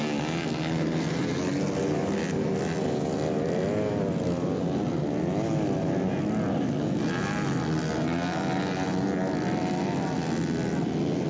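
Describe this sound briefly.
Engines of small motocross bikes revving up and down, several overlapping, their pitch rising and falling as they ride the mud.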